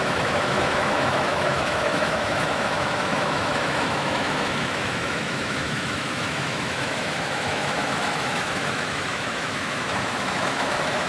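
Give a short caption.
Many battery-powered Plarail toy trains running at once on plastic track: a steady, dense whirr of small motors and wheels rolling over the plastic rails.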